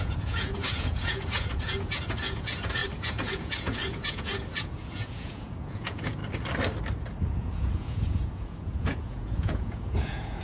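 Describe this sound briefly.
Metal clicks and clanks from handling a floor jack and wiggling loose the old stock exhaust of a VW Type 3 engine.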